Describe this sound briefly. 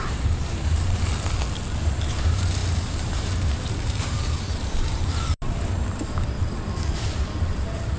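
Steady hiss of a chicken roasting on a spit over glowing wood embers, with a faint low rumble beneath.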